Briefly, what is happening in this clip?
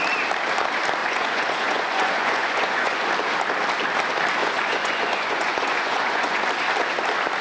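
Audience applauding steadily, with a few short cheers rising above the clapping.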